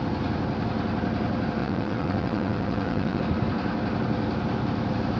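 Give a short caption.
Boat engine running steadily, an even mechanical drone.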